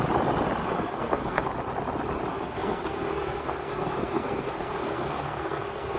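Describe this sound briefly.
Motorcycle engine running as the bike rides along a road, with a steady drone.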